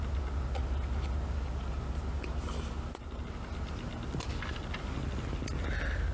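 Handling noise: a few sharp clicks and taps from small objects being handled, the loudest about three and four and a half seconds in, over a steady low hum.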